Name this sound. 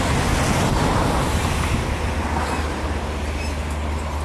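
engine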